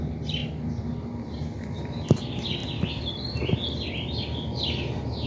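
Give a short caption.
Songbirds chirping in the background, a busy run of short falling notes, over a steady low hum.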